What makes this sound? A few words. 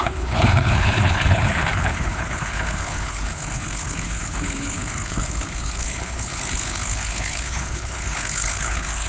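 excavator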